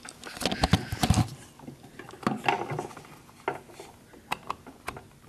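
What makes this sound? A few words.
handling noise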